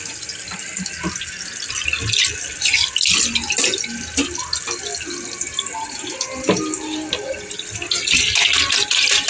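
Kitchen tap running into a stainless steel sink while hands rinse and splash under the stream, with a couple of light knocks against the sink. The splashing grows louder about eight and a half seconds in.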